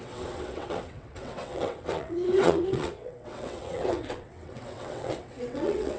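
A comb drawn through long, damp curly hair in a series of irregular strokes, a soft rasping rub, with an occasional light knock.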